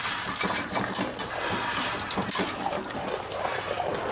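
Goat being hand-milked: streams of milk squirting into a pail in short, uneven hissing spurts, about two a second.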